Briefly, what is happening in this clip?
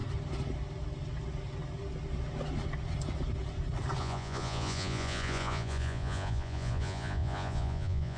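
A steady low rumble throughout.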